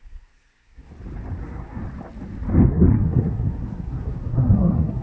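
Thunder rolling during a rainstorm: a low rumble starts about half a second in and swells to two loud peaks, with rain falling underneath.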